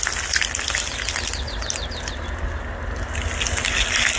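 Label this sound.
twigs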